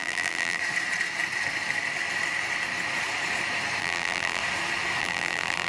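Electric countertop blender running steadily with a high whine, blending mango lassi.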